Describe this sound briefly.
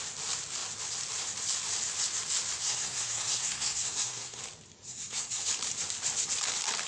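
Dry sand powder streaming down onto sand-cement blocks in a plastic bowl: a gritty, hissing patter of falling grains with fine crackles.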